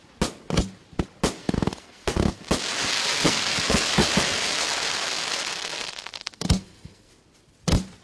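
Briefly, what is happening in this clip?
Fireworks display.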